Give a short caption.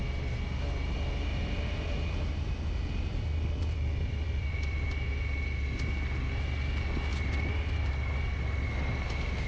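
Side-by-side UTV engine running at a steady drone while driving, with a thin high whine on top.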